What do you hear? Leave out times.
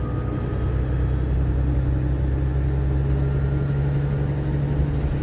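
Mercedes-Benz Citaro O530 bus's diesel engine running steadily under way, a continuous loud drone heard on board.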